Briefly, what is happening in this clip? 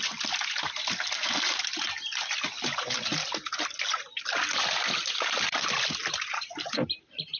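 Water splashing and dripping as a wet monofilament gill net is pulled hand over hand out of flood water over the side of a wooden boat.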